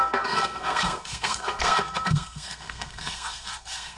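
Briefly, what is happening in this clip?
A hard plastic part being pushed and worked into place against the metal base of a George Foreman electric grill.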